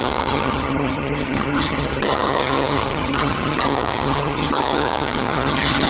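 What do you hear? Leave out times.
Tennis ball struck by a racket and bouncing on a clay court during a rally.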